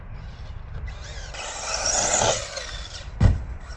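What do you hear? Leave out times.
1/8-scale electric RC buggy passing close by, its motor and drivetrain whining, the pitch rising and falling with the throttle.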